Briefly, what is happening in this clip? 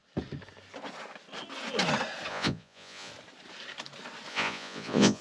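Rustling, scraping and a few knocks of someone moving about and handling gear inside an insulated fabric ice shelter.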